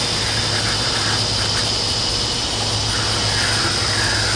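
Insects buzzing steadily: a continuous high whine with a faster, higher pulsing chirp over it.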